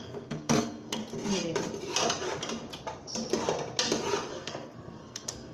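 A metal ladle scraping and knocking against the inside of a pressure cooker pot while thick cooked mutton is scooped out into a bowl: a run of sharp scrapes and clinks that thin out near the end.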